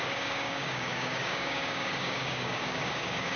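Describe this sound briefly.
A motor vehicle engine running steadily, with a low hum over road noise.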